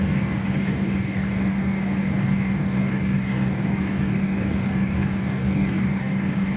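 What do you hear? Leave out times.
Steady machine hum with a low, even drone, like a motor or fan running, and a few faint clicks as small plastic wire connectors are handled.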